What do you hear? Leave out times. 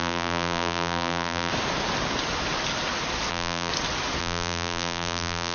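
Heavy rain falling steadily.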